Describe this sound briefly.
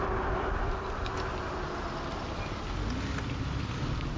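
Steady wind and road noise from a moving e-bike ride, heaviest in the low end.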